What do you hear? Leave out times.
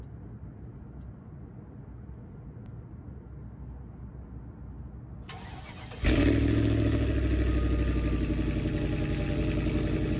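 Mercedes-Benz CLS 55 AMG's supercharged 5.4-litre M113K V8 cold-started.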